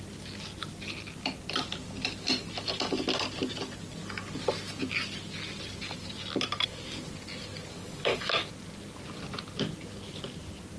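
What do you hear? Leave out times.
Gloved hands handling plastic bottles, caps and a funnel: scattered clicks, taps and plastic rustles, with a few sharper clicks, over a low steady hum.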